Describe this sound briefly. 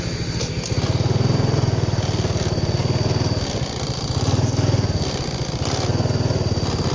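Small motorcycle engine running as it rides along a road.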